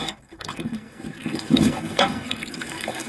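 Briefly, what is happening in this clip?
A metal ladle stirring sugar-and-lime water in a large metal pot: sloshing and splashing, with a few sharp knocks.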